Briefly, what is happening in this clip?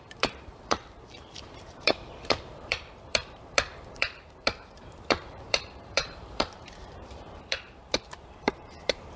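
Small hatchet chopping a point onto a thin wooden stake held upright on a stump chopping block.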